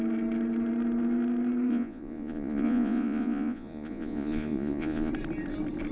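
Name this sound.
electric motor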